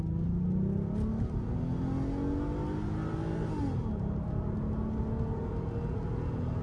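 Hyundai Coupe's 2.7-litre V6 at full throttle, heard from inside the cabin during a 0–100 km/h acceleration run. The revs climb in first gear, drop at the upshift to second about three and a half seconds in, then climb again.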